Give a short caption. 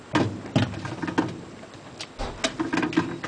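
Plastic clicks and rattles as the dispenser and its lock ring are worked loose and pulled up off a Kenmore washer's agitator.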